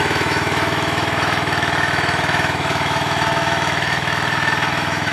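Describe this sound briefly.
Small engine of a machine pulling a no-till seed planter, running steadily.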